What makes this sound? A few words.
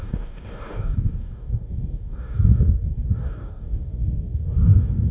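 shotgun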